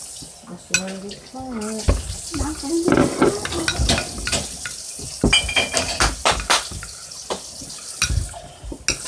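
A spoon stirring slime mixture in a glass bowl, with irregular sharp clinks and knocks against the glass. A short laugh comes about a second in.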